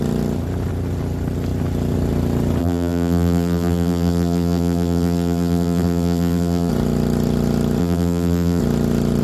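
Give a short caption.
1995 Kawasaki Vulcan 750's liquid-cooled V-twin engine running under way.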